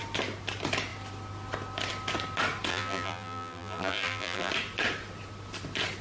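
A deck of tarot cards being shuffled by hand: an irregular run of soft papery clicks and flicks as the cards slide and tap together, busiest about three and a half to four and a half seconds in.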